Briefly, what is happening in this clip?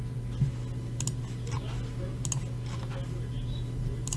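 Scattered light clicks of a computer mouse and keyboard over a steady low hum, with a few dull knocks.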